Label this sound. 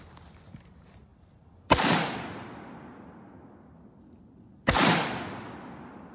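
rifle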